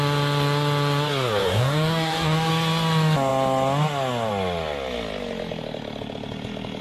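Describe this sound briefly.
Two-stroke chainsaw, tagged as a Stihl, held at high revs while cutting through timber, its pitch dipping and recovering in a steady rhythm as the chain bites.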